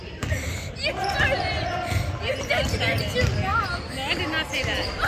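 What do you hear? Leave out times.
Basketball bouncing and dribbling on a hardwood gym court during a game, with players' voices echoing around the large hall.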